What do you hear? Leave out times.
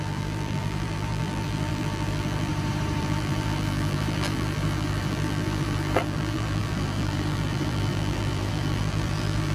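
An engine idling steadily.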